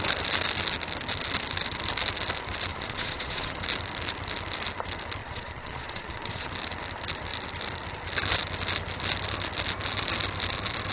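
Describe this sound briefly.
Motorcycle riding on a loose gravel track.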